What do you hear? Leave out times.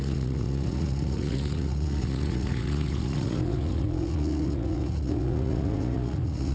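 ATV engine heard close up from on board, running under changing throttle so its pitch keeps rising and falling.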